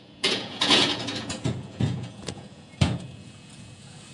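A metal baking pan slid into a countertop electric oven onto its wire rack: a loud scraping clatter about half a second in, then a few sharp metallic knocks, the loudest about three seconds in.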